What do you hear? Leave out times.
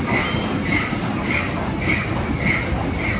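Water Wizard touchless car wash machine running a wash cycle.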